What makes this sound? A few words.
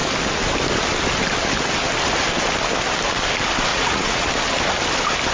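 rain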